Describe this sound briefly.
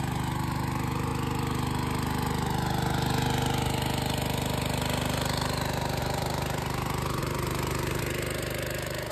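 An engine running steadily at an even speed, close by.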